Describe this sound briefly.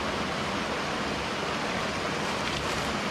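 Small waterfall on a mountain headwater stream splashing into a pool: a steady, even rush of water.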